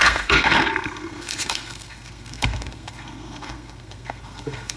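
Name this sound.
paper handling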